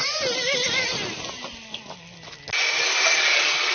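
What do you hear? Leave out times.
Nitro RC car engine revving, its pitch wavering up and down.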